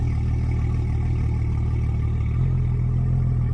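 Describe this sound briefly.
Yamaha F250XB V6 four-stroke outboard running steadily out of the water on a flush hose, with exhaust water spattering from the propeller hub onto pavement.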